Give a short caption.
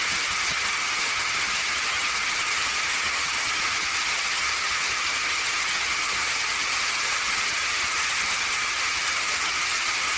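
Waterfall cascading down a rock gorge close by: a steady rushing hiss of falling water.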